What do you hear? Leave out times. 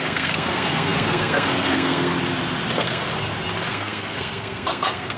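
Steady street traffic noise.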